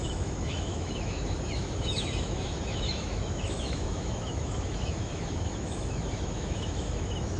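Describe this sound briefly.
Forest ambience: small birds chirping here and there over a steady high insect hum and a steady low background noise.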